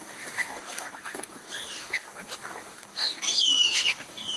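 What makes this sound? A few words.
gull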